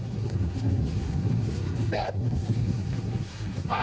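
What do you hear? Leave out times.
A group of horses moving off across dry ground, their hoofbeats under a steady low rumble of wind on the microphone.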